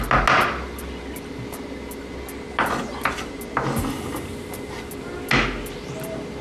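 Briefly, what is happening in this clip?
Chef's knife chopping fresh coriander on a wooden cutting board.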